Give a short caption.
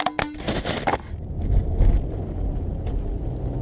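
An unclipped GoPro camera sliding and tumbling off a car's dashboard.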